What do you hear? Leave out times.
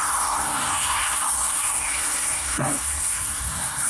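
Potato cubes and masala frying in a pan, a steady sizzle as they are stirred with a spatula.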